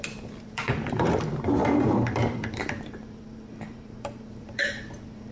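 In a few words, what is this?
plastic dropper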